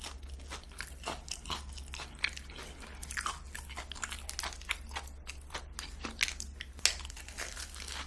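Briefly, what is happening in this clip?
Close-miked crunching and chewing of a cream puff with a crisp craquelin cookie crust and custard cream filling: a steady run of small crisp crackles.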